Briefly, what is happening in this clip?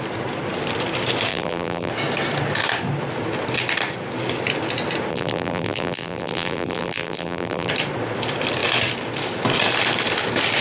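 Plastic courier mailer bag being crumpled and torn open by hand: a long run of irregular crackles and crinkles.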